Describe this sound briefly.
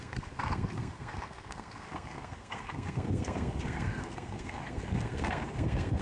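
Hoofbeats of a ridden horse moving around a loose-surfaced riding arena, a regular run of soft strokes.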